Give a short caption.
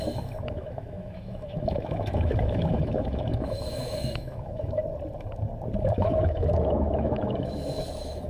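Scuba diver breathing through a regulator: a short hiss on each inhale.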